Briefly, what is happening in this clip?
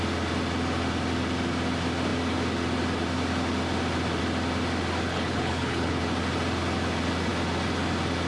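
Aero Boero AB-115 light aircraft's single piston engine and propeller running steadily at power while climbing out after take-off, heard inside the cockpit as a loud, unchanging low drone.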